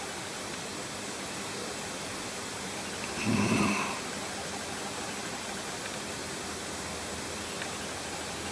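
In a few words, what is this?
voice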